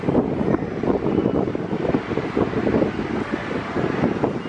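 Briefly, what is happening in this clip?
Wind buffeting the camera's microphone, a steady fluttering rumble.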